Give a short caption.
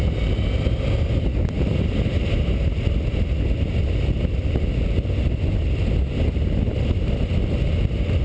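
Motorcycle being ridden at road speed, heavy wind rush on the bike-mounted microphone over the engine, whose note rises and falls a few times.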